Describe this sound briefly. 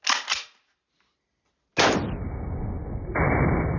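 CZ 805 BREN semi-automatic rifle in .223 Remington firing.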